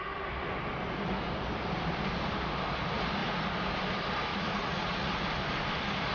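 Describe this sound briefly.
Steam whistle of a ČSD class 464.2 'Rosnička' steam locomotive sounding one steady note.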